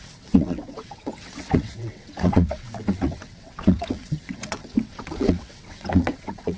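Irregular knocks and thumps on a small fishing boat's hull, with water slapping, while a fish just struck on a handline is hauled in.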